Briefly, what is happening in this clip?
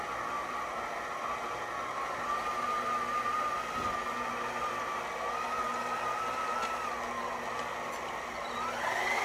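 Electric stand mixer motor running steadily with a whine, beating a ground-beef meatloaf mixture in a stainless steel bowl.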